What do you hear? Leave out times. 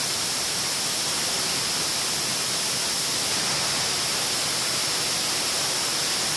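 General Electric J79 axial-flow turbojet running on a test stand: a loud, steady jet roar with a high whine over it.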